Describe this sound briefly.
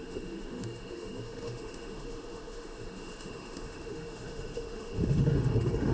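Scuba diver breathing underwater through a regulator.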